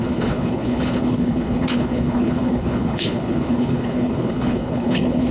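A person chewing fried chicken, with a few sharp clicks spread through, over a steady low hum.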